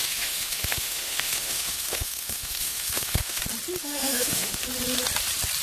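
Pieces of hairtail fish pan-frying in oil: a steady sizzle with scattered pops and crackles of spattering oil.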